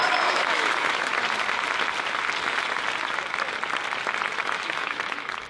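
Audience applauding, many hands clapping, slowly dying away near the end.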